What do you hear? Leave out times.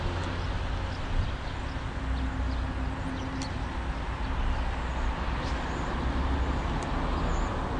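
Road traffic passing over a bridge.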